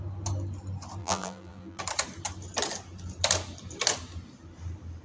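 Metal latch needles of a chunky knitting machine clicking and scraping in the needle bed as they are handled by hand. It comes as an irregular run of about eight sharp clicks and short scrapes.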